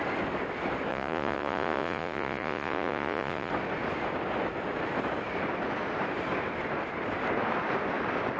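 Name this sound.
wind noise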